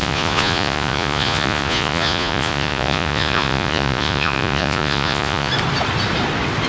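Short, high animal chirps and squeaks scattered over a steady outdoor hiss.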